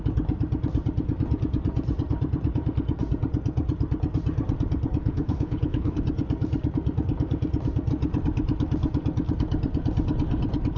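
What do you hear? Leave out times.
Outrigger boat's engine idling steadily, a fast, even chugging throughout.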